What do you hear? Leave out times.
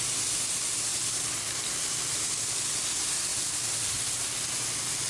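Burger patties and fried eggs sizzling steadily in bacon grease on a hot round griddle.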